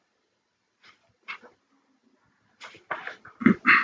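A dog making a few short vocal sounds, spaced apart and loudest near the end.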